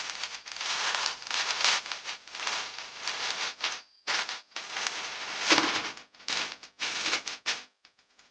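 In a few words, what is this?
plastic bag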